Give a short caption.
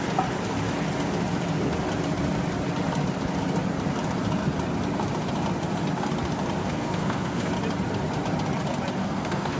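Potato french-fry processing line running: its conveyors and rotating rollers make a steady mechanical noise with a low hum underneath.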